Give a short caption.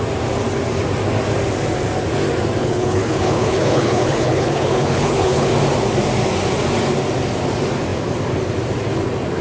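Several dirt late model race cars with GM 602 crate V8 engines running around the dirt oval, a steady mixed engine drone with no single car standing out.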